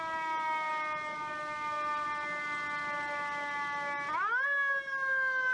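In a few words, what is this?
fire truck siren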